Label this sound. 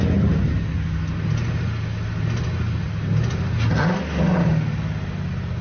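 car engine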